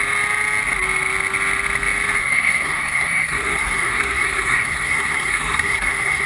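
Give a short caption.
Onboard sound of a Formula Jedi single-seater's motorcycle engine accelerating up through the gears. The pitch climbs and drops back at each upshift.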